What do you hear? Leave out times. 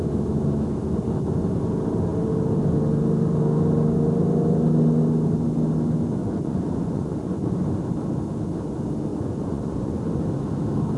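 Engine and tyre noise of a moving road vehicle on a wet road, heard from inside a car; the engine note rises and falls with speed.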